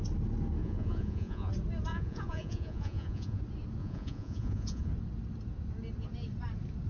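Steady low rumble of a ride through city traffic: engine and road noise from a moving vehicle, with other vehicles passing close by.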